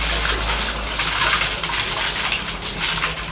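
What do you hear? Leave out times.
Water gurgling and trickling through the joined caps of a homemade two-bottle water clock, draining from the upturned plastic bottle into the one below, with many small ticks from the beads carried along in the water.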